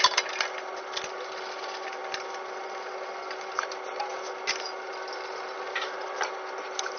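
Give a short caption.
Scattered small metallic clicks and clinks as a turbo actuator and its bolts are handled and fitted by hand.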